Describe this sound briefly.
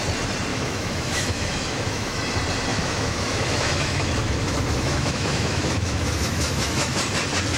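A BNSF freight train's boxcars and double-stack container cars rolling past close by, a steady heavy rumble with the repeated clacking of steel wheels on the rails.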